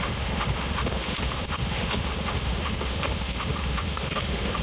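Scattered small clicks and scrapes of a screwdriver working on plastic dashboard trim, over a steady low hum.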